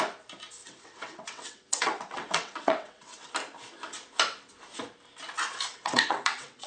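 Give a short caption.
Irregular clinks, clicks and knocks of a Harley-Davidson luggage rack and backrest bracket being handled, set down and fitted onto a motorcycle's rear fender.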